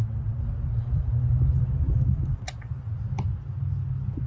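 A low, unsteady rumble throughout, with a few small sharp clicks near the middle.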